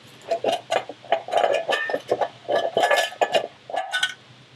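Clinks, knocks and rattles of a Rough Country MLC6 power distribution box being handled: its metal latch is worked and the cover is lifted off the steel mounting plate. The run of quick clinks and taps stops shortly after four seconds in.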